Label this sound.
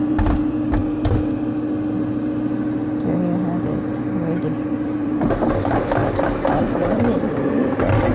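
blender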